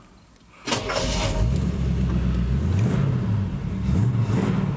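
A 400 cubic inch Chevy small-block V8 in a 1953 Ford F100 pickup starts about half a second in and catches. It then runs at idle and is revved up and back down twice.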